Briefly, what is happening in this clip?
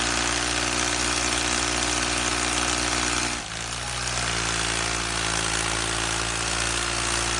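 An engine idling steadily.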